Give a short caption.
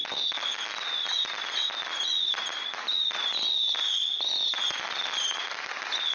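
Original's Spanish Storm 750-shot whistle cake firing very fast.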